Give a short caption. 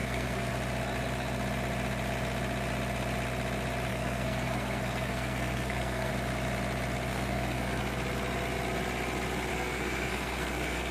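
Newly reconditioned Isuzu diesel engine of a generator set running steadily just after starting.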